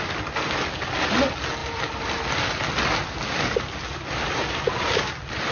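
Plastic tarpaulin rustling and crinkling in repeated swells as it is lifted and gathered up by hand, with a few short squeaks near the middle.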